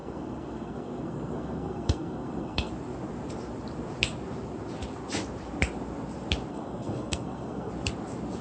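Dogs' claws clicking and tapping on a hard stone floor as they scramble and play: sharp, irregular clicks, about ten of them, starting about one and a half seconds in, over a steady low background hum.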